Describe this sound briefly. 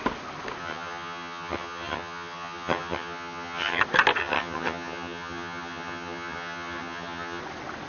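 Shallow creek water running steadily over stones.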